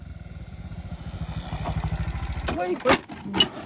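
Bajaj Pulsar NS125 single-cylinder motorcycle engine running with a rapid steady beat, growing louder, then cutting off abruptly near the end. It is followed by two loud crashes with sharp clacks and scrapes as the bike goes down on the road in a failed stoppie, with shouts over them.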